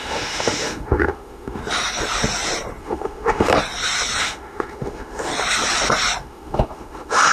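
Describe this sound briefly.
A cardboard game box and its contents being handled and opened: stretches of rustling and scraping of cardboard and paper, with a few light knocks.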